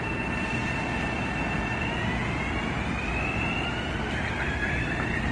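Metro-North electric multiple-unit train's traction motors whining over a steady rumble. Steady high tones start gliding upward in pitch about halfway through, as the train picks up speed.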